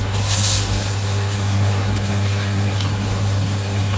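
Beef hamburger patty sizzling in a hot nonstick frying pan just after being turned over, with bacon frying in a second pan; the sizzle is briefly louder about half a second in, over a steady low hum.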